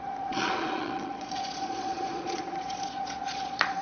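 A lemon half squeezed by hand over a glass blender jar of chopped vegetables: a soft wet squeezing in the first second or so, then a few light clinks against the glass and a sharp click near the end. A faint steady whine sits underneath.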